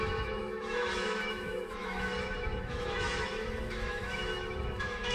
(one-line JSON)
{"title": "Venise, Italie - Vespera", "date": "2005-08-07 18:01:00", "description": "Angelus bells in Venezia. Walking around San Rocco & San Pantalon one can hear the sound of bells differently colored by the size & configuration of each little street but also a strange acoustic phenomenon wich is the permanence of a certain range of frequencies (around 400/500Hz) all along the walk. It feels like the whole space is saturated by this tone.", "latitude": "45.44", "longitude": "12.33", "altitude": "6", "timezone": "Europe/Rome"}